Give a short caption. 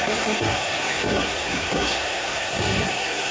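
Electric hand mixer running in a stainless steel bowl, beating flour into whipped egg whites. The motor whines steadily.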